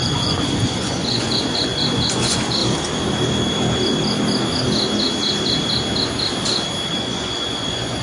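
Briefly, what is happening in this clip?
Insects chirping: a steady high buzz under short runs of rapid, evenly spaced chirps that repeat throughout.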